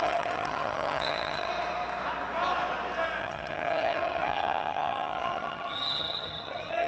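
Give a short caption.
Live sound of a futsal game in an echoing sports hall.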